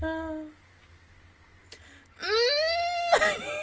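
A woman's short hummed "mm" near the start, then, about two and a half seconds in, a long high drawn-out vocal wail that rises and then falls in pitch.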